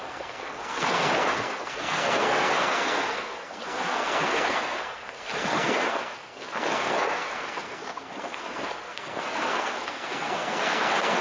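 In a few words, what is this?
waves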